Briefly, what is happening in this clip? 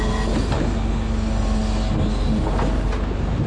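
Mercedes-Benz Arocs truck engine running steadily, with scattered knocks and clatters over it.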